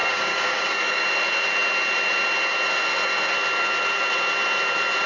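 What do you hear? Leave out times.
Workshop dust extractor running steadily with a constant whine, together with a wood lathe spinning a bowl that is being hand-sanded with a sanding pad.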